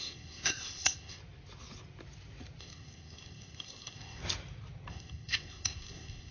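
Metal spoon clinking and scraping against a ceramic bowl, with one sharp ringing clink under a second in and a few lighter taps after it, over a low steady hum.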